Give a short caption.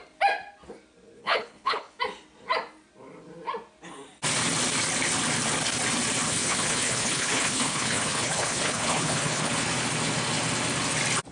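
An Italian Greyhound gives a string of about eight short barks, its teeth bared.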